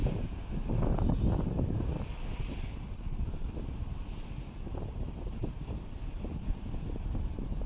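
Wind buffeting the microphone outdoors: a rough, uneven low rumble that swells about one and a half seconds in and then eases off.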